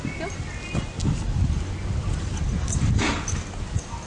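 Footsteps on an asphalt street as a person and a dog set off walking at heel, with wind rumbling on the microphone.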